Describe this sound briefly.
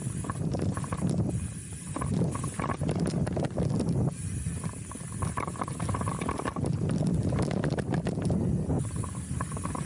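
Chromag Rootdown hardtail mountain bike riding over dirt singletrack: tyres rolling on dirt and the bike rattling, with wind rushing over the microphone.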